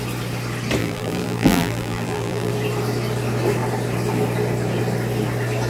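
Steady low electrical hum of saltwater aquarium equipment, with one sharp knock a little under one and a half seconds in.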